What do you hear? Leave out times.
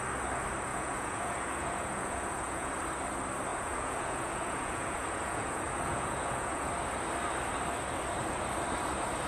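Insects trilling steadily.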